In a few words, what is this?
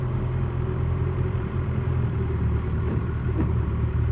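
backhoe engine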